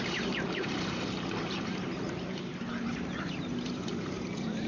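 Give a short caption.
A hooked silver carp splashing and thrashing at the surface close to shore while it is played on a spinning rod, over a steady low hum.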